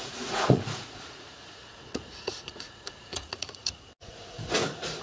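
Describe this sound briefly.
Soft rustling of cloth and fibre stuffing as the stuffing is pressed by hand into a fabric toy body, with a quick run of light clicks and taps.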